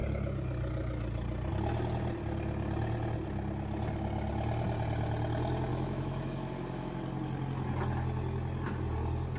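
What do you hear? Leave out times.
Backhoe loader's diesel engine running and revving up and down as the machine works.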